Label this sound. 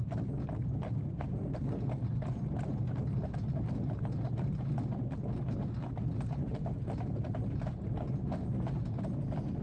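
horse hooves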